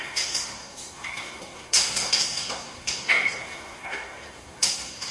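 Electric bike's wiring harness being pulled and worked through the frame tube: a string of irregular light clicks and rattles as the cable and its plugs knock against the frame, with the harness hanging up inside the tube.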